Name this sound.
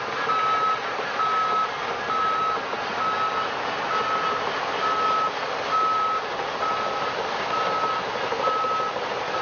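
reverse alarm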